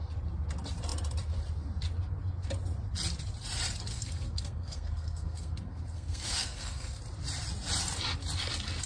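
Soft scratchy rustling and scattered faint clicks as one rabbit licks and grooms another's fur, over a low steady hum.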